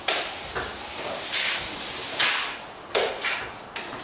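Plasterer's trowel scraping lime mortar out of a plastic bucket and against a brick wall: a series of short, sharp scrapes and knocks, roughly one every half second to a second.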